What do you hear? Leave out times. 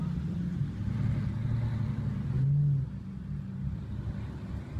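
Supercar engines, a Porsche 911 and a McLaren 650S Spider among them, running at low revs as the cars crawl past in a line.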